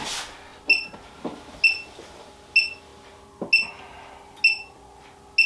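Reptile egg incubator's thermostat alarm beeping, a short high beep about once a second, sounding because the incubator's temperature has dropped below its set point. A couple of soft knocks and a faint steady hum lie underneath.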